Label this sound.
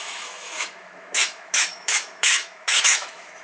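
knife cutting paper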